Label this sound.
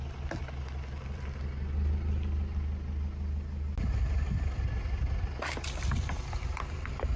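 car tyre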